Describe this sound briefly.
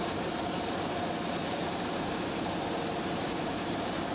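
A steady machine drone with a constant hum.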